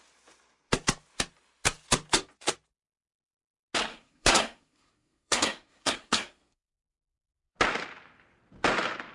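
A string of firecrackers going off: sharp bangs in irregular clusters, seven in quick succession, then six more. Near the end come two bigger bangs, each with a longer fading tail.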